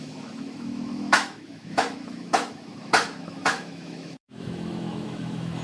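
Five sharp knocks, evenly spaced a little over half a second apart, over a faint low hum. The sound drops out for a moment near the end.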